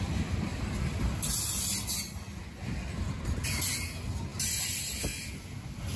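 Coal train's gondola cars rolling past close by: a steady low rumble of wheels on rail, broken by three bursts of high hissing wheel squeal, the first about one and a half seconds in.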